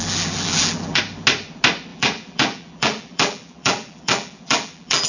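Wooden mallet pounding a wooden peg ball on a toy pounding bench: a brief scraping rustle, then about a dozen even knocks, roughly three a second, until the ball is driven through its hole. A faint high ring from the bench's metal xylophone keys comes near the end.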